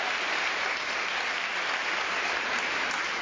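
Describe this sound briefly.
Audience applauding steadily at the close of a speech.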